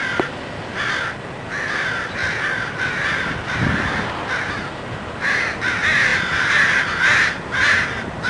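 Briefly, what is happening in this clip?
Crows cawing over and over in ragged clusters of harsh calls.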